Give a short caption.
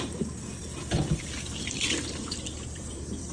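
Kitchen tap running into a stainless steel sink while a rusting steel wok is scrubbed under the stream with a scrub pad.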